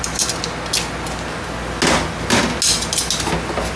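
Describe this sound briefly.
Dishes and utensils clinking and knocking on and off during kitchen work.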